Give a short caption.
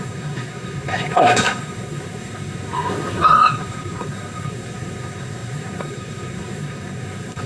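Kitchen pots, pans and utensils knocking and clinking now and then, about six separate short clatters spread out.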